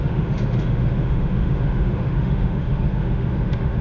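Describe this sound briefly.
Steady, loud low engine rumble with a deep even hum, unchanging throughout.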